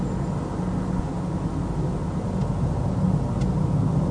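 Distant jet engine rumble of a Boeing 747-400F freighter on final approach, a steady low rumble slowly growing louder as it nears.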